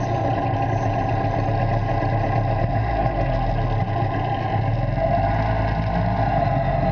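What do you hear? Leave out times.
Small two-stroke Babetta moped engine running under way, its note rising and falling with the throttle.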